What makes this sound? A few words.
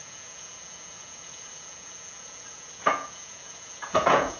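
frying pan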